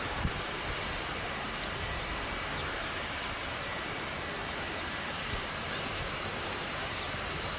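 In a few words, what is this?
outdoor ambience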